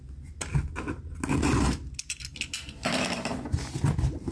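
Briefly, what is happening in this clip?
A taped cardboard box being cut open with a small handheld box cutter: irregular scraping and scratching of the blade along packing tape and cardboard, with hands rubbing and handling the box.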